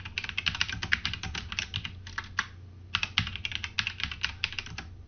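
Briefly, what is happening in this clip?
Typing on a computer keyboard.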